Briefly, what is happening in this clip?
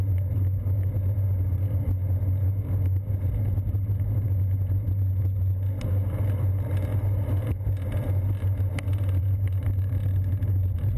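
Steady loud low rumble of riding noise, wind and road vibration, picked up by a seat-post-mounted GoPro Hero 2 in its housing as a bicycle rolls along a paved trail.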